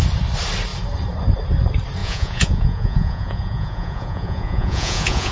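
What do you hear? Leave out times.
A hardwood poker pipe being relit and puffed with a lighter: soft puffs and a couple of sharp clicks, over a steady low rumble.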